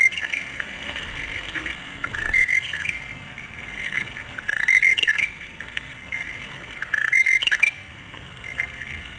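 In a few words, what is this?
bird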